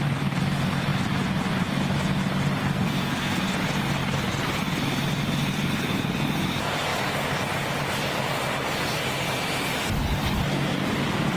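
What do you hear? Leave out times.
AH-64 Apache attack helicopter's rotor and twin turboshaft engines running with a steady drone. The sound shifts abruptly a few times.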